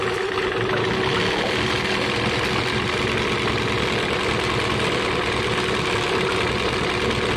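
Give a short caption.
1988 Yamaha 6 hp two-stroke outboard just started on choke.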